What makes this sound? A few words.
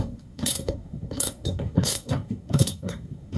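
ratchet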